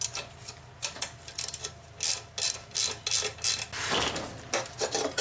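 Irregular metallic clicks and taps of a socket tool and loosened bolts on a lawn mower engine's steel muffler, then a longer scraping rattle about three and a half seconds in as the muffler is pulled off the engine.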